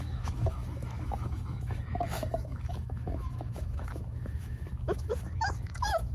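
Labrador retriever puppies at play, giving a run of short, high whines and yips in the last second and a half, over a faint steady low hum.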